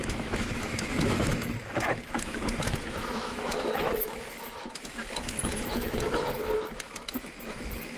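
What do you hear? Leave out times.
Cube Stereo 170 full-suspension mountain bike riding fast down a rooty dirt trail: tyres rolling and scrubbing on dirt, with constant rattles and knocks from the bike over roots and bumps. The noise rises and falls with speed, easing for a moment a few times.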